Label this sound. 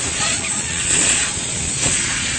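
tyre valve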